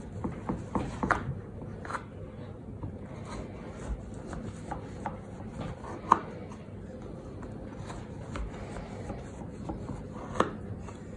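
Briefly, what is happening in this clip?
Knife scoring through the crisp crust of a baked ma'moul madd slab in a metal baking pan.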